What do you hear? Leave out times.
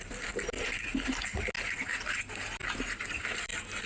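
Fingers tearing and picking apart grilled whole chicken on a plate, close-miked: a dense run of small crackles and clicks.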